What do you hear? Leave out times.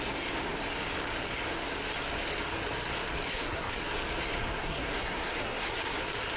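Steady rush of wind on the microphone and road noise from a bicycle rolling along asphalt.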